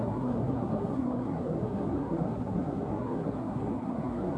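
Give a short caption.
Steady engine drone with a low hum, unchanging throughout.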